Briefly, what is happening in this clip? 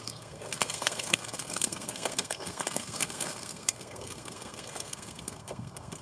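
Wet fishing keepnet and weigh sling being handled as a catch is tipped out for weighing: mesh rustling, water splashing and dripping, and fish flapping.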